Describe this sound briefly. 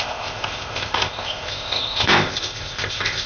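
A car's underbody skid plate being pushed up into place by hand, knocking and scraping against the underside of the car.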